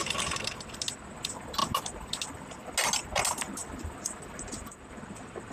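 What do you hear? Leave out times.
Fabric and stiff buckram interfacing rustling and crinkling as the blouse pieces are handled and positioned under a sewing machine's presser foot, in a few short bursts.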